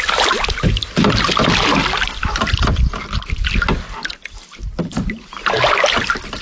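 A hooked bass thrashing and splashing at the water's surface right beside a canoe, loudest in the first two seconds, then more water splashing about six seconds in as a hand reaches into the water to grab the fish.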